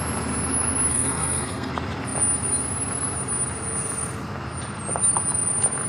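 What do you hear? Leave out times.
Diesel engine of a Winnebago Journey diesel-pusher motorhome running as the rig moves off slowly.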